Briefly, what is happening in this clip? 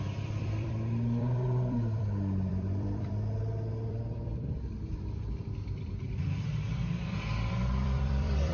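High-horsepower cars accelerating hard at full throttle, engine pitch climbing and dropping back several times as the gears change.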